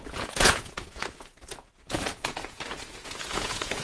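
Brown paper mailer bag rustling and crackling as it is handled and opened, loudest about half a second in; after a brief lull, steady crinkling as a plastic-wrapped hoodie is drawn out of it.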